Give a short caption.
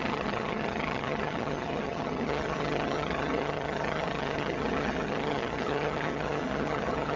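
Rescue helicopter hovering, a steady, unbroken drone of rotor and engine.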